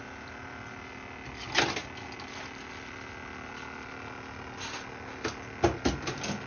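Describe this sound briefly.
Kitchen handling of live prawns at a steel sink: scattered knocks and clatters.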